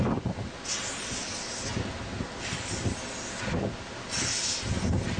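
Narrow-gauge steam locomotive moving slowly, giving off spells of steam hiss about a second long every second or two, with low chuffs between them.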